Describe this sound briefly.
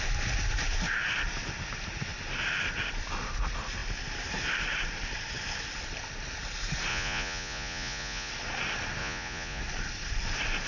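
Seawater sloshing and splashing against a surfboard, heard close up from a camera mounted on the board.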